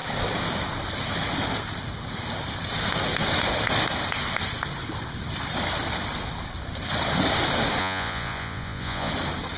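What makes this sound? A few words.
waves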